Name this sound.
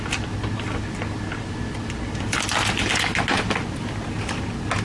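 plastic bag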